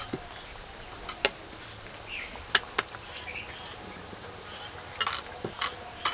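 Wooden rolling pin rolling out paratha dough on a stone board: a scatter of light clicks and knocks over a faint steady background.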